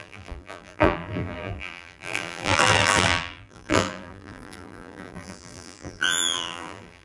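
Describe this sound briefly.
Hinged plywood out-feed extension table and its wooden folding support being moved and set into place by hand: a series of wooden knocks and thunks.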